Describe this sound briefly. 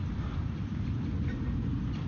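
Wind buffeting an outdoor action-camera microphone, a steady low rumble, broken by one sharp knock a little over half way through.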